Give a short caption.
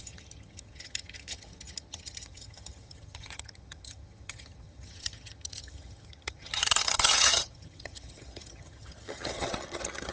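Cats crunching dry kibble, small crisp clicks throughout, with louder rustling rattles now and then.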